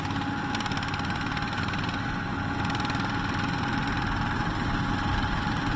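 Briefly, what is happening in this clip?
Rice combine harvester's diesel engine running steadily as the machine drives through the crop.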